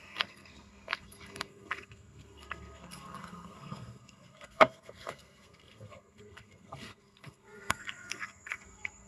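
Steel truck cab door being opened, with a sharp latch click about four and a half seconds in. Scattered light knocks and crunches of footsteps on gravelly ground run around it.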